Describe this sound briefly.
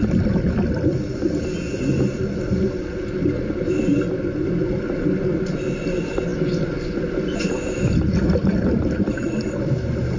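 Underwater pool sound heard through the water.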